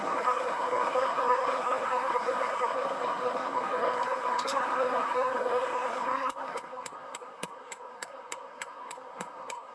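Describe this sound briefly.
Small propane forge burner running with a steady roar.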